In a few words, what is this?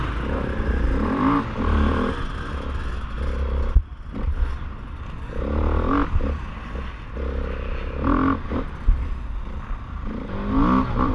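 dirt bike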